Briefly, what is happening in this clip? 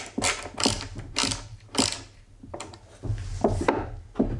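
Hand ratcheting screwdriver driving wood screws into plywood.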